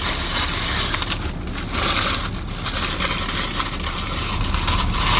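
Thin plastic deli bag crinkling and rustling as it is handled and pulled open, in irregular crackles with two short pauses.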